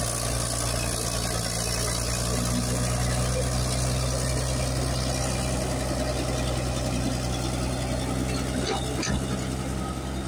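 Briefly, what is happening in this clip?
Caterpillar D6D crawler bulldozer's diesel engine running under load as the blade pushes wet clay.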